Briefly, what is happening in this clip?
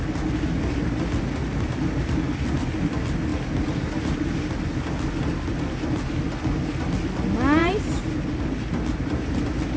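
Steady low hum over an even rumbling outdoor background.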